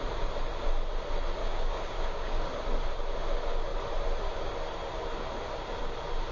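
Cockpit noise of an ATR72-600 rolling on a wet runway: its Pratt & Whitney PW127 turboprops and propellers running steadily over a low rumble, with a fluctuating noise level.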